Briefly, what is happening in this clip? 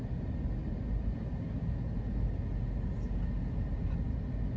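Steady low rumble of engine and tyre noise from a car driving on a paved road, heard from inside the cabin.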